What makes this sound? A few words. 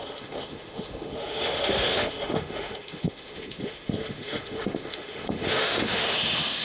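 leaf blower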